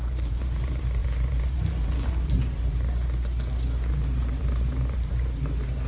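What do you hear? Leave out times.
Long-haired cat purring steadily while being stroked.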